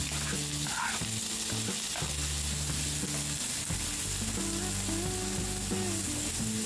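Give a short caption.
Freshly added chopped onion sizzling in hot oil and ghee in a nonstick frying pan, stirred with a wooden spatula, with a few light knocks of the spatula against the pan.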